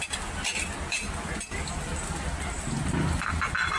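Chopped garlic sizzling in hot oil in a wok, with the clicks and scrapes of a metal spatula against the plate and pan. A cluster of louder scrapes comes near the end as the garlic is stirred.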